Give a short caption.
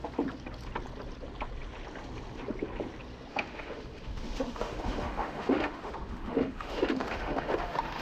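Double-bladed paddle dipping and splashing into the sea stroke after stroke.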